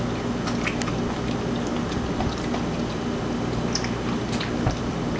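A Corgi chewing and crunching vegetables from a plate: scattered small crunches and wet clicks, over a steady low hum.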